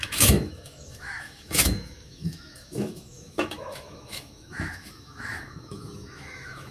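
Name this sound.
knife cutting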